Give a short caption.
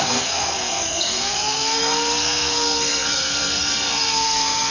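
CopterX 450SE electric RC helicopter's motor and rotor blades whining steadily in a hover, the pitch shifting up and down.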